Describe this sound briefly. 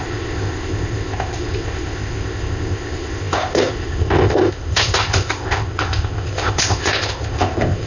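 Metal utensils clinking, tapping and scraping against a saucepan on a gas stove.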